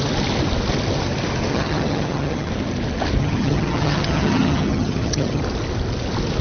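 Wind rumbling on the microphone over small waves washing against the boulders of a rock jetty.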